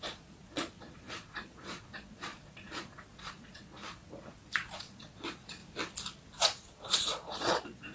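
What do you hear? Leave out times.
Close-up crunching and chewing of crisp raw vegetables, lettuce and bell pepper, in many short irregular crunches.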